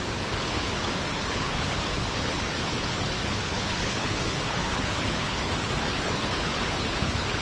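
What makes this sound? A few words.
waterfall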